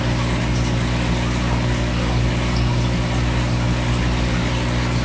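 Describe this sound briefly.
Aquarium pump or filter running, a steady low mains-type hum under a constant wash of moving water.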